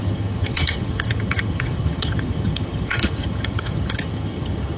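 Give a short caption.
Scattered sharp clicks and taps of small hard plastic makeup bottles with bunny caps being handled, knocked together and uncapped, about ten clicks spread irregularly, over a faint low hum.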